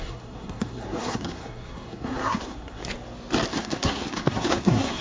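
A fabric motorcycle saddlebag's zipper is pulled open in two short runs. About halfway through, louder rustling and crinkling follows as the plastic-wrapped contents are handled.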